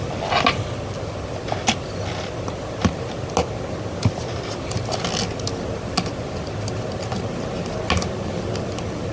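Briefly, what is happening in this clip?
Scattered sharp plastic clicks and taps from a Glorious Model O gaming mouse being handled and its shell pressed back together, about a dozen at irregular intervals.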